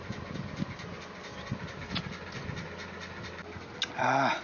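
A man chewing a mouthful of rice and fish, with soft mouth clicks over a low steady hum. Near the end comes a short, loud vocal exclamation, a reaction to the food being very spicy.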